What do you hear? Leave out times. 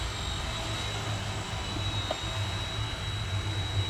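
Eachine E129 micro RC helicopter in flight: a steady high-pitched motor whine over a low rotor hum.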